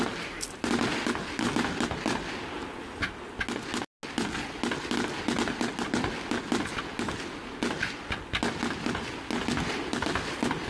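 Fireworks going off overhead in quick succession: a rapid, irregular string of sharp bangs and crackles. The sound cuts out for a moment about three and a half seconds in.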